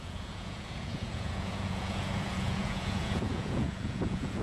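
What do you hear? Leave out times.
Eurocopter EC135 P2+ helicopter flying away after takeoff: its twin turboshaft engines, main rotor and Fenestron ducted tail rotor make a steady low hum under a continuous rushing noise.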